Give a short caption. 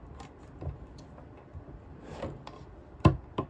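Hands handling the pieces and packaging of a Hello Kitty toy bunk bed, making irregular light clicks and taps with a few short rustles.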